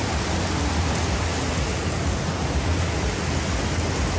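Mountain stream rushing down a rocky cascade: a steady, even wash of water noise.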